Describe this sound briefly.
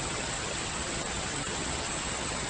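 Steady rushing of river water over shallow riffles, an even, unbroken hiss, with a thin, steady high-pitched tone held on top.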